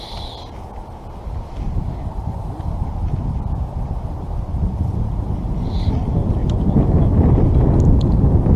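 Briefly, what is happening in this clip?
Wind buffeting the body-mounted camera's microphone.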